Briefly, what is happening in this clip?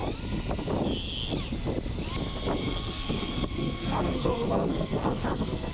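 Strong wind buffeting the microphone over the sea runs throughout.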